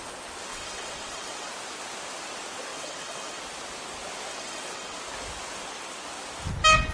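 AC Cars railbus horn giving one short toot about six and a half seconds in, over a steady outdoor hiss. Wind rumbles on the microphone from just before the toot.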